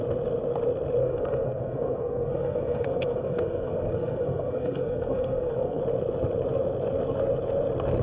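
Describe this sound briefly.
Wind and tyre noise on a bicycle-mounted camera as the bike pulls away from a stop.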